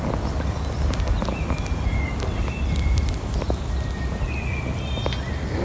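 Two Ratonero Bodeguero Andaluz puppies play-fighting on a towel over a tiled floor: faint scuffling and scattered clicks, with a few short, high-pitched squeaks through the middle and latter part.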